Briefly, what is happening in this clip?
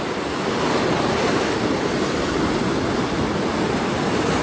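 Ocean surf breaking and washing over rocks along a rocky shore.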